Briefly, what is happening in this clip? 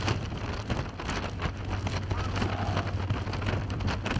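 Steady rushing noise with a low, even hum under it: wind across the microphone on an open ship's deck, over the ship's engine hum.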